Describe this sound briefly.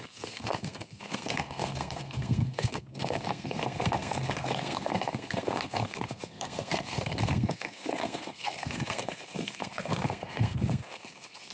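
A sheet of creased paper rustling and crinkling as it is folded and squeezed by hand, with many small irregular crackles. The paper is being crimped along its pre-creased lines, row by row, into an origami magic ball pattern.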